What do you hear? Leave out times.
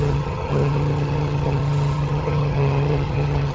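Adventure motorcycle engine running steadily, heard on board while riding a gravel trail, with wind and road noise over the microphone.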